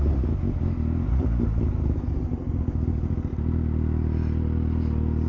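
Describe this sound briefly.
Kawasaki Z800's inline-four engine running at low revs as the motorcycle rolls slowly after a top-speed run.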